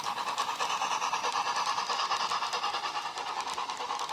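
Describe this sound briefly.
Model steam locomotive's DCC sound decoder (SWD A4 sound file) through a bass-enhanced speaker: steady rhythmic chuffing that grows louder as the loco approaches.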